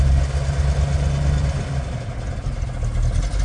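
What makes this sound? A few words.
truck engine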